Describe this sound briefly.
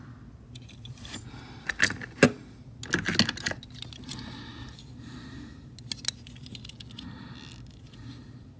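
Small clicks and light metallic rattles of a die-cast toy car being handled and turned in the fingers.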